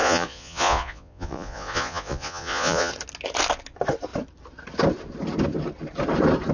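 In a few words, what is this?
card pack wrapper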